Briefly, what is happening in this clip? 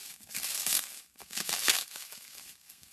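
Gift wrapping and packaging being torn and crumpled by hand.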